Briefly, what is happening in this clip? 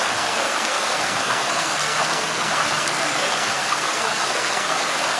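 Shallow mountain creek flowing over rocks: a steady rush of running water.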